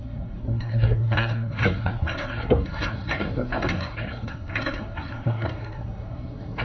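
A boat trailer carrying a Windrider 17 trimaran, rattling and clanking as it is towed slowly down a ramp, over the steady low drone of the towing pickup. A run of irregular knocks and rattles starts about half a second in and thins out near the end.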